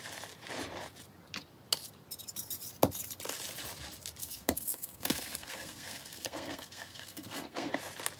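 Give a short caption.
Dried, powder-caked sponges and crumbly powder blocks being squeezed and broken by hand.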